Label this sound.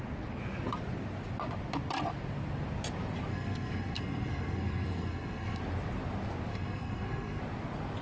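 traffic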